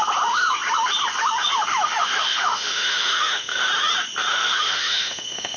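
Quick, squeaky chirping calls, birdlike, in a fast run that fades out about three seconds in, over a steady high-pitched drone of forest insects.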